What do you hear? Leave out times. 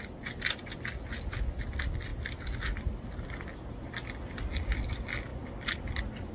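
Two cats crunching dry kibble, with rapid crackling clicks of pellets being chewed and rattling against a plastic tray.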